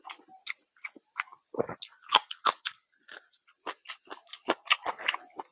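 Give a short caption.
Close-miked chewing and lip smacking of a mouthful of rice and curry eaten by hand: many short clicks and smacks.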